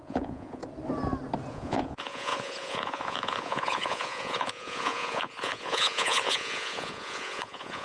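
Water lapping and trickling against a plastic kayak hull, with sharp clicks and knocks from the paddle and boat several times, and a faint steady hum from about one and a half seconds in.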